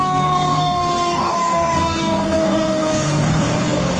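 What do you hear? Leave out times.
Mechanical Q siren on a fire truck winding down, its pitch falling slowly, with truck engines rumbling underneath.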